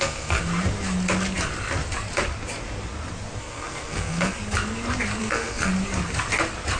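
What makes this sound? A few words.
clicking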